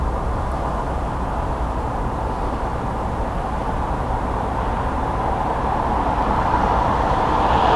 Goss - Grove, Boulder, CO, USA - Bedroom Window